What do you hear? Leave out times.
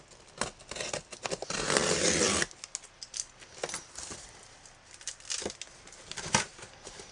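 Packing tape on a cardboard box being cut and torn.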